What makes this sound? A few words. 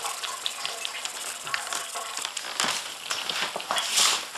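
kittens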